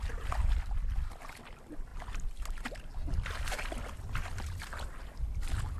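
Shallow paddy water splashing as a person wades through it, legs churning the water in irregular splashes and sloshes, over a steady low rumble of wind on the microphone.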